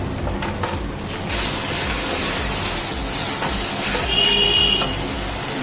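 Karandi shrimp masala sizzling as it fries down in a non-stick pan while it is stirred with a wooden spatula, cooking off its water until the oil separates. The sizzle grows louder about a second in, and a brief high squeak stands out a little past halfway.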